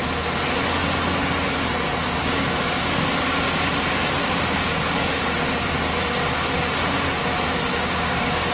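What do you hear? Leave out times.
JCB tracked excavator's diesel engine running steadily as it digs at a dirt cut.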